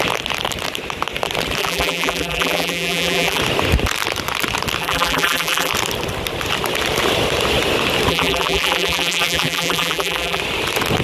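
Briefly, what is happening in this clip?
Heavy cyclone rain pouring steadily, thick with the sharp patter of drops.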